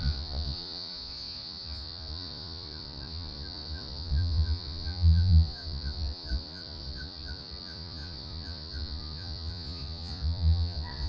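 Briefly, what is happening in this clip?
Cicadas droning steadily at a high pitch in the summer heat.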